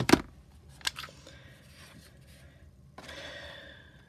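Sharp plastic clicks from craft tools being handled on a desk: several right at the start and one more about a second in. About three seconds in comes a short papery scrape as cardstock is slid into the slot of a whale-shaped paper punch.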